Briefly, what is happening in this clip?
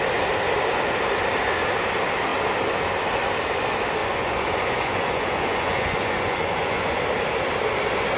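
A freight train of container flat wagons passing close by.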